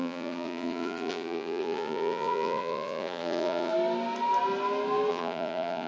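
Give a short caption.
Busan Metro Line 2 train's inverter-driven traction motors starting away from a station.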